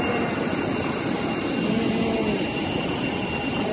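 Jet aircraft turbine noise on an airport apron: a steady rushing hum with a thin, constant high-pitched whine.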